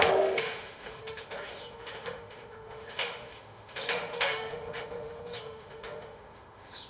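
Steel keg partly filled with water set down hard on a driveway: a loud metallic clang, then a steady ringing tone that fades slowly over several seconds, with a few lighter knocks around three and four seconds in.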